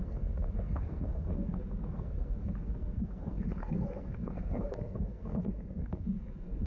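Water sloshing and slapping around a canoe in a river, with a steady low rumble and many small splashes and knocks. A little after six and a half seconds in, this cuts to an even rushing sound of moving water or wind.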